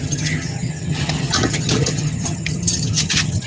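A few light, sharp clicks and ticks over a low steady hum.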